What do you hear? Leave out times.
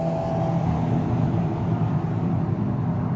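Track cars at full speed on a race circuit's main straight, engines running hard past the trackside, each note swelling and falling in pitch as the car goes by.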